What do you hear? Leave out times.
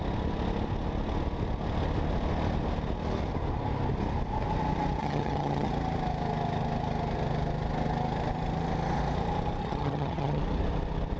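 Go-kart engine running hard under race throttle, heard from on board the kart, its pitch dropping and climbing as the driver lifts and accelerates through the corners.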